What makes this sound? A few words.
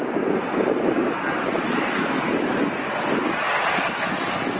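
turboprop aircraft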